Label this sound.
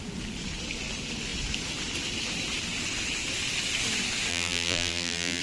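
running water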